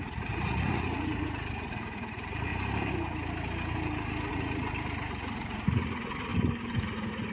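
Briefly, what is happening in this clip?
Massey Ferguson 241 tractor's three-cylinder diesel engine running under load, its note rising and falling, as the rear rotavator churns through wet paddy mud.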